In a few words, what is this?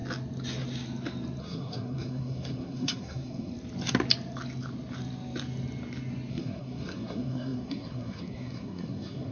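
chewing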